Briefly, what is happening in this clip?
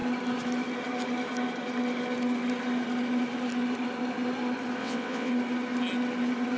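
Marina crane's hoist motor running with a steady hum as it lowers a boat in slings toward the water, with a few faint clicks.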